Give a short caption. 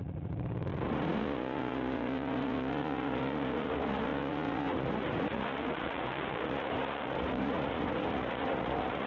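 Off-road vehicle's engine idling.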